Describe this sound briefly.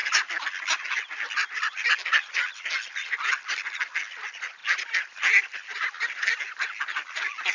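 A flock of mallards calling all at once: many overlapping quacks and chatter with no let-up.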